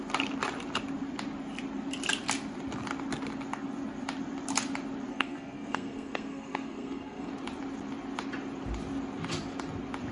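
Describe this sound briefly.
Green mussel shells clicking and clacking against one another and the stainless steel pan as a handful is dropped in among crabs and shrimp.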